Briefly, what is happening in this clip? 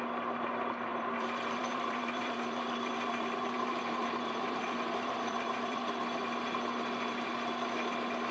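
Metal lathe running steadily with a constant hum.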